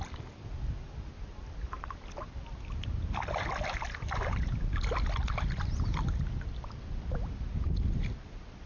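Hooked yellow perch splashing at the surface beside a kayak as it is reeled in, a run of quick splashes in the middle, then a heavier slosh near the end as a hand reaches into the water for the fish. A low rumble sits underneath.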